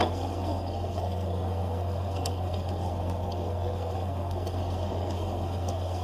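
Fishing boat's engine running with a steady low drone under water sloshing and splashing against the hull where a large fish is held alongside. Two sharp knocks come about a third of half a second in.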